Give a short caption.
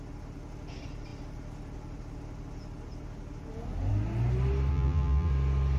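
A bucket truck's diesel engine idling low.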